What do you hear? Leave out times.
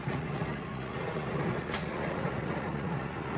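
Diesel engine of a Ford F-250 pickup running steadily.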